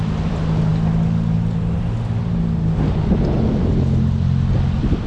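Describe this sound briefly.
Car engine running with a steady low hum over a low rumble.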